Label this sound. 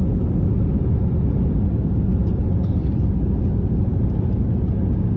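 jet engine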